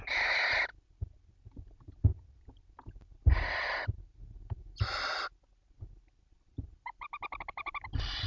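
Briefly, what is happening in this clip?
Barn owl owlets in the nest hissing.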